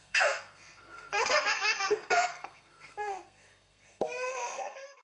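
Young children laughing in several short, high-pitched bursts that stop abruptly near the end.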